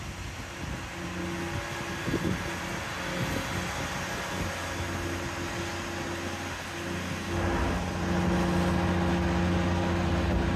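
Diesel engine of a Network Rail engineering train running steadily as the train passes below and moves off, a droning hum that grows louder about seven and a half seconds in.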